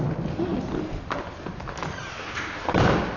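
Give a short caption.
Roller skates thudding on a hardwood floor: a handful of knocks.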